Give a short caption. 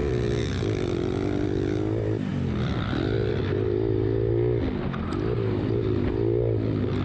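Pit bike engine running hard under the rider, its pitch rising and falling over and over as the throttle is opened and closed along the trail.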